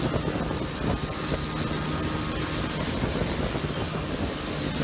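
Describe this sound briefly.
Motorcycle engine running at highway speed under heavy wind rush on the microphone, with a steady low hum.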